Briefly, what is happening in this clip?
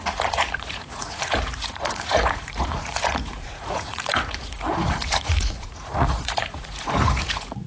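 A gloved hand scrubbing and squeezing an old vacuum cleaner cloth in soapy water in a plastic tub, giving irregular wet squelching and sloshing.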